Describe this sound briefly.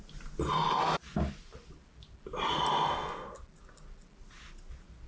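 Mostly near silence: two faint, short breath-like hisses and a few tiny metallic clicks as needle-nose pliers work at the pad pin of a motorcycle's Brembo front brake caliper.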